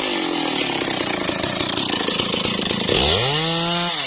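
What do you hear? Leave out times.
Stihl MS660 two-stroke chainsaw cutting through a teak log.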